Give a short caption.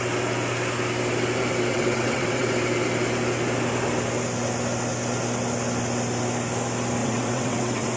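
Electric 3-in-1 rice mill with blower running steadily, its motor and mill making a constant hum under a hiss. Milled rice is streaming out of its chute into a plastic basin.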